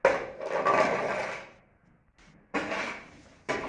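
Long-handled manure scraper dragged across a wet concrete barn floor in three strokes: a long scrape a moment in, then two shorter ones near the end, each starting sharply.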